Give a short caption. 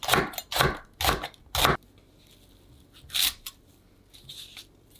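Chef's knife slicing onion and chili peppers on a wooden cutting board.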